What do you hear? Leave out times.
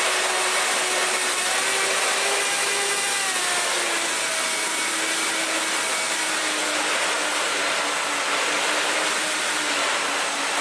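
Electric motors and propellers of a HobbyKing B-25 Mitchell model plane whining steadily under heavy wind rush on the onboard camera.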